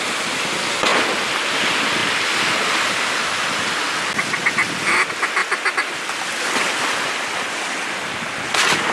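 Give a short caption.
Steady wind and choppy water washing against the microphone.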